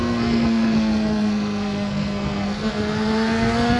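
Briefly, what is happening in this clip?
Sport motorcycle engine heard from on board at track speed.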